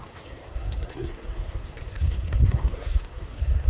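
Water running from a hose and splattering over cut fish pieces and wet pavement, with dull knocks and thumps of handling from about halfway, one thump louder than the rest.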